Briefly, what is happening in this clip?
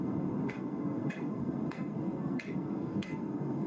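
Hand hammer striking a red-hot W1 drill rod on a steel anvil, drawing out its tip, each blow ringing.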